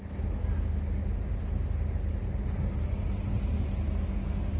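Diesel engine of an A.L.S intercity coach running at low revs, a steady low rumble.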